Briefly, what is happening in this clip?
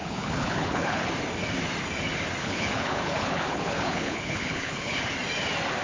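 A Lastochka (Siemens Desiro Rus) electric multiple unit passing close at high speed, with the rush of wheels on rails and air.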